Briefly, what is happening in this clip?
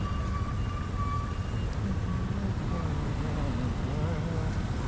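Riding a motorbike at low speed through city traffic: a steady low rumble of the bike's engine and the vehicles around it.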